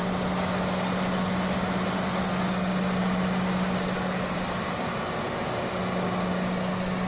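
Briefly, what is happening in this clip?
John Deere 7750 self-propelled forage harvester chopping ear corn, its engine and cutterhead running steadily with a constant hum.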